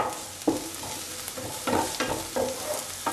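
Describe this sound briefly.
Spatula scraping and knocking against a pan in quick repeated strokes while sliced shallots sizzle in hot oil, being sautéed towards golden brown.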